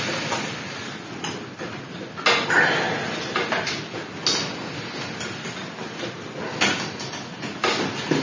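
Irregular small metallic clicks and knocks of pliers and wire as doubled wire is twisted tight around a steel rebar lever bending a bonsai branch.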